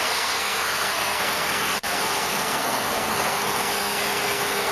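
The 5.7-litre Hemi V8 of a 2009 Dodge Ram idling steadily, heard from low at the front of the truck under a loud even hiss. The sound drops out for an instant about two seconds in.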